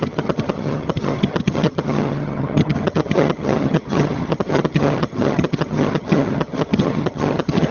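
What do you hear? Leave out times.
Fireworks display.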